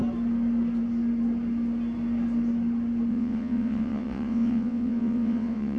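Cabin noise inside an electric multiple-unit airport train while it runs: one loud, steady hum at a fixed pitch over a constant rumble of wheels and track.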